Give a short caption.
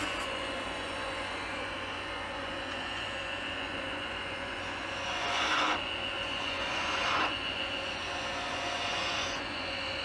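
Wood lathe spinning a maple blank while a hand-held turning tool cuts into it: a steady rasp of wood being shaved over the machine's hum.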